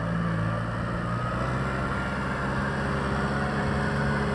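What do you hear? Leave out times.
Kubota M6040 SU tractor's four-cylinder diesel engine running steadily as the tractor cultivates a flooded, muddy rice paddy. Its pitch steps up or down a few times.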